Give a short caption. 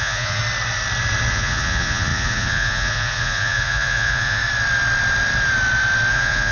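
Tarantula X6 quadcopter's motors and propellers whining steadily, picked up by a dashcam mounted on the drone; the whine's pitch drifts up and down a little as the drone manoeuvres.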